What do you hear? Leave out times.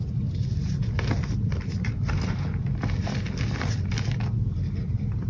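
Comet scouring powder and crumbled Comet slabs crunching and rustling as a gloved hand crushes, squeezes and presses them in a sink, in irregular soft bursts over a steady low hum.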